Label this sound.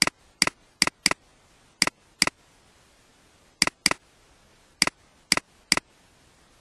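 computer mouse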